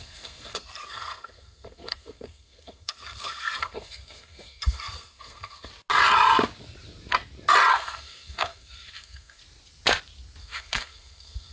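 Wooden rolling pin rolling out chapati dough on a round rolling board: soft rubbing strokes, two louder scraping strokes around the middle, and a few sharp clacks of the pin against the board in the second half.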